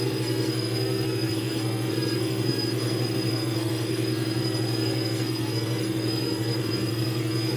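Cessna 206 Stationair's piston engine and propeller droning steadily at climb power, heard faintly through the cockpit intercom, with a thin steady high whine above it.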